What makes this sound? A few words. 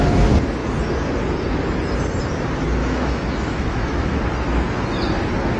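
ambient noise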